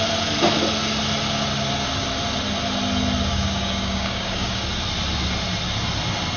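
Steady hum of running workshop machinery, with a short click about half a second in and a deeper rumble joining for a few seconds around the middle.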